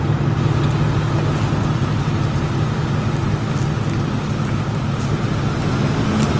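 Vehicle engine running with a steady low hum under an even hiss, with a few faint ticks.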